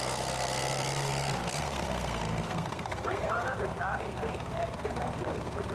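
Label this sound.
tractor engine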